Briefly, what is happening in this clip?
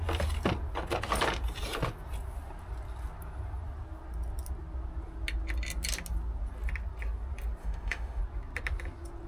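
Irregular small clicks and taps from hands fitting and turning the dial and trim of an Aquor hot-and-cold wall hydrant.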